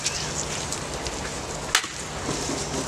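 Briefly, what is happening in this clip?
A mossy, damp branch being broken into lengths by hand, with sharp woody cracks.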